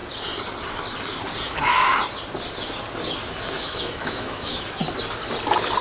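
Birds chirping and a chicken clucking in the background, with a few short sharp clicks a little after the middle.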